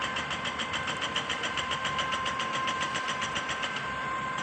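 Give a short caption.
The diesel engine of a KCP truck-mounted concrete boom pump running steadily at raised speed to drive the boom hydraulics, with a fast, even pulsing and a steady high whine over it.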